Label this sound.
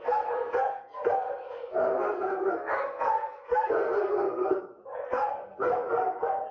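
dogs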